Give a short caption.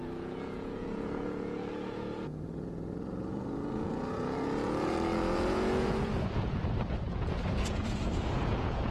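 Ram 1500 TRX's 6.2-litre supercharged HEMI V8 revving under hard off-road driving, its note climbing and dropping back several times.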